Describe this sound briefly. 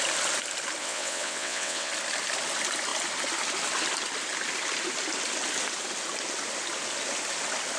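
Small, shallow forest stream running and trickling over pebbles, a steady rush of water.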